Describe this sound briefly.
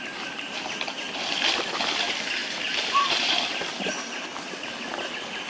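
Outdoor ambience under trees.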